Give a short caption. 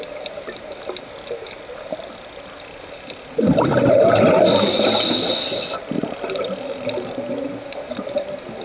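Scuba diver breathing through a regulator underwater.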